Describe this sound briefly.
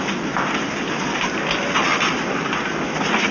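A crowd of people walking together, a steady dense patter of many footsteps with no one speaking.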